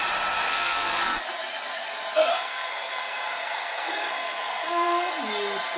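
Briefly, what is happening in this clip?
Handheld electric hair dryer running steadily: an even rush of air with a high whine.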